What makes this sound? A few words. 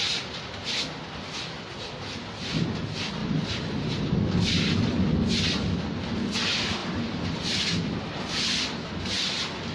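scraping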